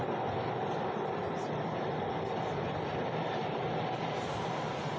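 Bangalore metro train running, heard from inside the carriage: a steady, even rumble and rush of the moving train.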